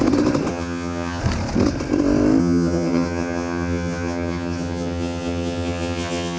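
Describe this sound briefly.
Dirt bike engine revving up and down over and over as the bike is ridden along a trail, its pitch rising and falling with the throttle.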